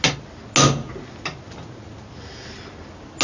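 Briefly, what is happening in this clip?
Hand hammer striking a slot punch into a red-hot bar of mild steel on an anvil, punching the slot for a sword guard.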